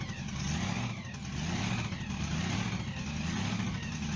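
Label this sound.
engine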